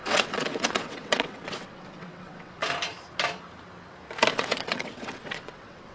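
Charcoal briquettes being dropped by hand, a few at a time, into a metal chimney starter: irregular clusters of clacks and knocks as they land on the metal and on each other.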